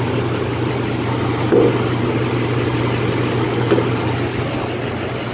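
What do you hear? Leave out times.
Small electric blower running steadily over the sending-unit opening of a fuel tank, drying the fresh anti-rust coating inside.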